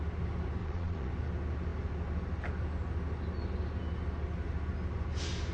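HST (Class 43) power car's diesel engine idling at a standstill: a steady low drone. A sharp click comes about two and a half seconds in, and a short hiss near the end.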